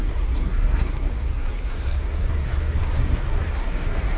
Yangpu Park, Yangpu District - Walking through the park
Walking through the park, Binaural recording, Zoom H6+ Soundman OKM II